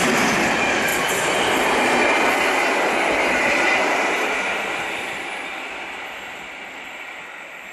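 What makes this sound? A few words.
passenger train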